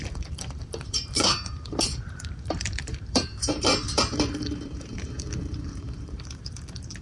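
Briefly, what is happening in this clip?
Rabbits chewing banana: faint, soft chewing.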